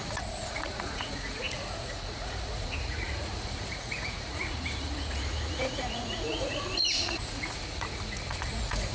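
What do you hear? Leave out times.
Outdoor nature ambience: a steady high-pitched insect drone, with bird chirps, a couple of short rapid trills and a few sharp clicks.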